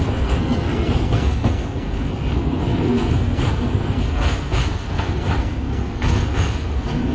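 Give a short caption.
Wheels of an LHB passenger coach rumbling and clattering over a steel truss railway bridge, heard from aboard the moving train: a loud, steady low rumble with irregular sharp clicks from the rail joints and bridge deck.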